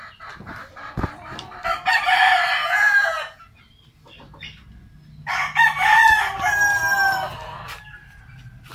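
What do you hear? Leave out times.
Rooster clucking in quick short notes.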